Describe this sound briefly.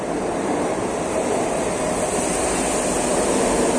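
Madrid Metro train pulling into an underground station, the rumble of its wheels and motors growing louder as the cars run along the platform.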